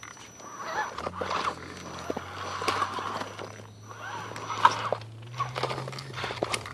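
RC rock crawler with a brushless electric motor crawling over loose rocks: tires scrabbling and stones clicking and clattering in irregular bursts, over a low motor hum that shifts in pitch a few times.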